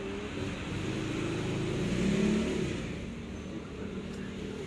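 A motor vehicle's engine running close by, getting louder and rising in pitch about two seconds in, then easing off.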